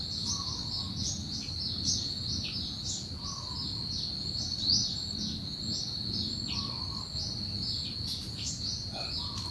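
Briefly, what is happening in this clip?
Insects trilling.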